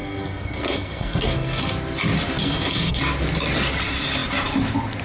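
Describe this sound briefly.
A metal spoon stirring sugar and water in a small stainless-steel saucepan, with irregular scrapes and clinks against the pan. The sugar is being dissolved for a sugar syrup.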